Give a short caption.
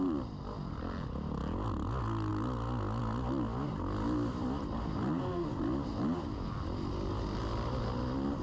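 Kawasaki KX450 four-stroke single-cylinder motocross engine heard from on board, revving up and falling back again and again as the rider works the throttle and gears around the track.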